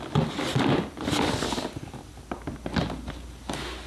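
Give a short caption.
Cardboard packaging of a Canon EOS R6 camera box being handled and opened by hand: irregular rustles, scrapes and crinkles of cardboard and paper.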